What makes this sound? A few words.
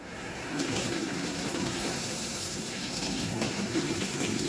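water tap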